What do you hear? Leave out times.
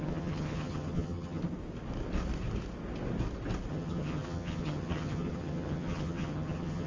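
Tram running along street track, heard from on board: a steady low rumble of steel wheels on the rails with frequent clicks and knocks from the track.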